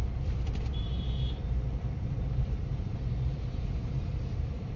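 Steady low rumble of engine and road noise inside the cabin of a moving Suzuki car. A brief high-pitched beep sounds about a second in.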